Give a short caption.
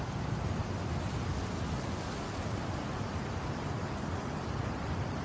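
Wind rushing over the microphone.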